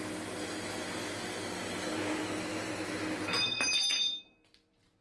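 Horizontal metal-cutting bandsaw running steadily as its blade saws through a flat metal bar. About three seconds in, a few sharp metallic clinks ring out as the cut finishes and the offcut comes free, and the saw's noise cuts off suddenly about a second later.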